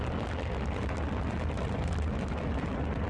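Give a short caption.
Loud, steady low rumble of an orbital rocket launch heard from miles away, with a fine crackle over it, as the rocket fails and explodes on launch.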